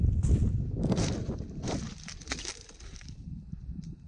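Footsteps crunching through dry grass and brick debris, several crackly steps in the first half, over a low rumble on the microphone that fades about halfway through.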